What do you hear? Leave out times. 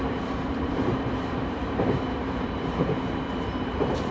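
JR East 209 series 2100 subseries electric train running at steady speed: a steady hum from the running gear.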